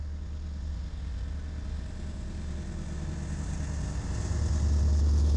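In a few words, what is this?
freight train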